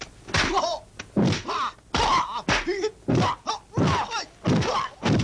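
Martial-arts film fight sound: a fast run of about ten dubbed punch and kick impacts, roughly one and a half a second, mixed with the fighters' sharp shouts and grunts.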